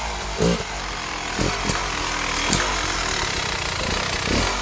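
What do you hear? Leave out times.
Off-road dirt bike engine blipped again and again in short revving bursts, each rising quickly in pitch and dropping back, as the bike is worked up a steep rocky climb.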